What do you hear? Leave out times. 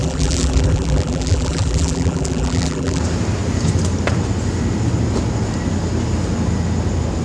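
A steady low mechanical hum, like a running engine, with a few faint knocks and scuffs.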